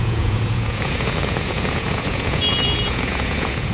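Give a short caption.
Road traffic on a flooded street: bus engines running and tyres swishing through standing water.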